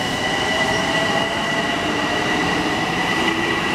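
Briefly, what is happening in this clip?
Long Island Rail Road M7 electric multiple-unit train running past on the platform track: a steady rumble of wheels on rail with electric motor whine.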